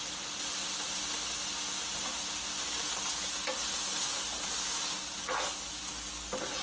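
Ground beef sizzling steadily as it browns in an electric skillet, nearly cooked through. A spoon stirs and scrapes against the pan a few times in the second half.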